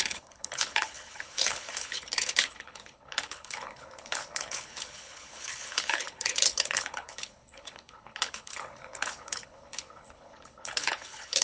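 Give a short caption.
17 mm glass marbles running through a wooden marble machine: a continuous, irregular clatter of clicks and knocks as they roll and drop along bent steel-wire tracks and circle a wooden bowl.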